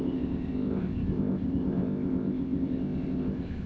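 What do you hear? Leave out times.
Side-by-side UTV engine running steadily while driving off-road.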